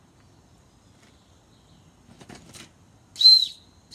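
Steam whistle on a model steam fire engine blown in two short, high-pitched toots with steam hiss around them, the first about three and a half seconds in and the second right at the end.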